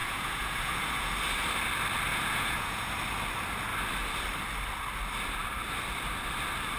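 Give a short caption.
Wind rushing over the microphone of a camera worn in paragliding flight.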